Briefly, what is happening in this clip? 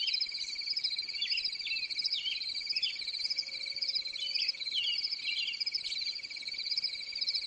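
Steady chorus of insects trilling in rapid pulses at two high pitches.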